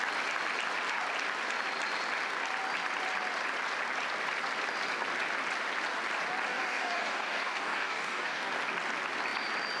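Congregation applauding, many people clapping steadily together.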